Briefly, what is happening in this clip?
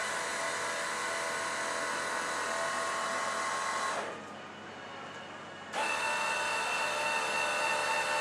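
Small electric motor whining steadily as it powers a panel van's rear door upward.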